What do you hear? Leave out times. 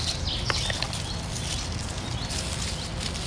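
Outdoor ambience with birds chirping, over the crackle and rustle of dry twigs and dry grass being broken and twisted into a tinder nest by hand.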